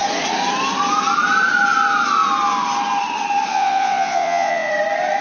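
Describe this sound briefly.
Fire truck sirens wailing.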